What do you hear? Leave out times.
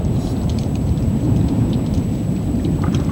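Sea water wash.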